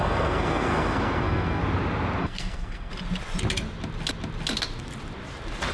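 A steady rushing noise for about three seconds, then a run of sharp, irregular clicks and snaps from a ratchet tie-down strap being cranked tight and its strapping pulled.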